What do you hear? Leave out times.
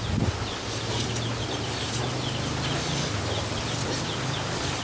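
Large knife blade repeatedly chopping into a peeled green papaya and shaving off the strips to shred it, a run of quick, irregular taps.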